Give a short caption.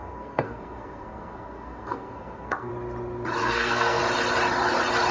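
The bottom of a ceramic pot ground against a wet diamond pad on a spinning pottery wheel.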